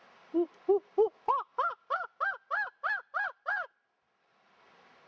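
A chimpanzee-style hooting call meant to lure howler monkeys: about eleven short hoots, each rising and falling, about three a second, climbing in pitch, then cutting off suddenly.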